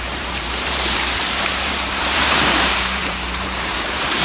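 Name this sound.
sea waves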